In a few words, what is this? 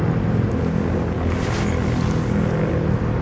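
engine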